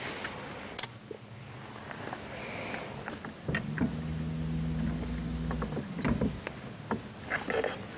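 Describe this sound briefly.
Topwater plug being worked across a calm pond surface.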